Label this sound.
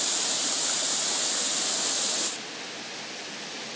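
waterfall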